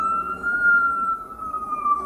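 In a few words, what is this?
siren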